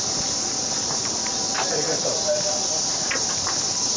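Cicadas buzzing in a steady, high, continuous drone.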